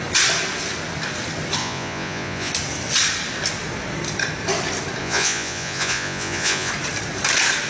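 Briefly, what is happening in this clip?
Production-line machinery noise: a steady mechanical hiss with irregular sharp clicks and clatters.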